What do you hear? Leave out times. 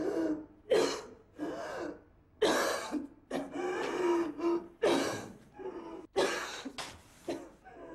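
A person coughing in a long, harsh fit: many short coughs in quick succession.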